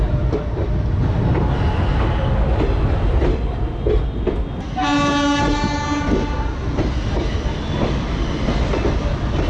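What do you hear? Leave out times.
Passenger coach of an Indian electric-hauled express running over track, heard at an open window: a steady rumble with scattered clicks of the wheels over rail joints and points.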